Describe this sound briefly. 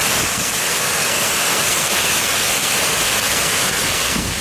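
Steady rush of falling water from the Krimml Waterfalls, partly iced over.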